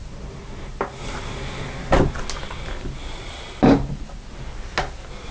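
Camera lenses being handled and set down on a wooden desk: a few light knocks and some rubbing, the sharpest knock about three and a half seconds in.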